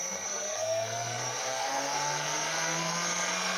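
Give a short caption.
Mehta LX-1325 CNC router's spindle motor spinning up from a stop.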